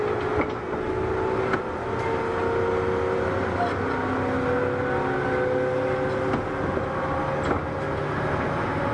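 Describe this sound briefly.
Onboard running sound in the motor car of a JR 201 series electric train. The traction motors whine in several tones that rise slowly in pitch as the train gathers speed, over a low rumble of wheels on track with a few faint clicks.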